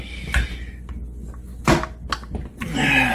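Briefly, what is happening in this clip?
Plastic dishwasher parts and hoses being handled and fitted back together: a few sharp clicks and knocks with some rubbing, over a steady low hum.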